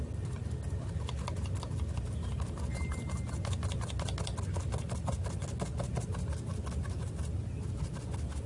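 A stencil brush dabbed quickly and repeatedly through a paper stencil onto a wooden board, giving a steady run of soft, fast taps with a light scratch of bristles.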